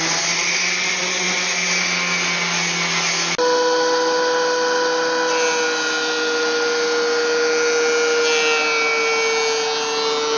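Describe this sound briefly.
A Shop-Vac vacuum motor running up to speed, with a DeWalt random orbit sander running for sanding a chair seat.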